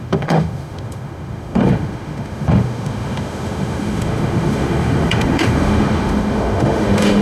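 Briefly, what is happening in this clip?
A few sharp clicks and knocks of tools and small engine parts being handled, over a low steady hum that slowly grows louder.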